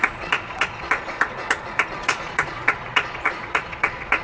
This is the neighbours from the West End showing gratitude at 7 p.m. for the health workers and people in the front lines around the world. Recorded from the 6th floor of my balcony.